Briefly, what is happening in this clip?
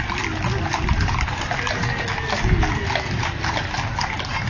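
Hooves of a procession of ridden horses clip-clopping at a walk on a tarmac road, an irregular stream of overlapping hoofbeats over a low rumble.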